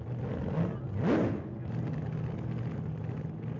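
An engine running steadily, with one quick rev about a second in, its pitch sweeping sharply upward.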